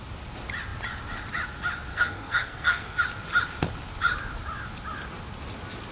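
A crow cawing in a rapid series, about three calls a second for some four seconds, with one sharp click partway through.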